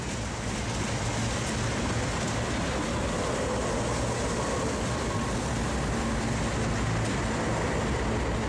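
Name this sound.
freight train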